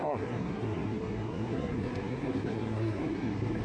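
Steady low rumbling outdoor background noise on an open beach, from surf and wind, with no distinct events.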